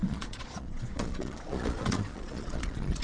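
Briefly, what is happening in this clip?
Irregular knocks and thumps on an aluminium fishing boat as a freshly netted salmon and the landing net are handled on deck, over a steady low motor hum.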